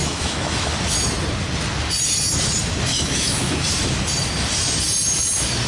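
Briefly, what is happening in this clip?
Norfolk Southern freight train's autorack cars rolling past, a steady rumble of steel wheels on rail.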